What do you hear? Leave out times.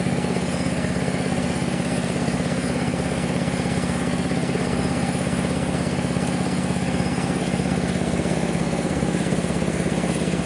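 Diesel engine of a rice-milling machine running steadily under load.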